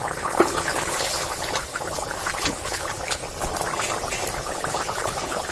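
Thick chicken curry with potatoes boiling in an open metal pot, a steady simmer of many small popping bubbles, with one sharper pop a little over half a second in.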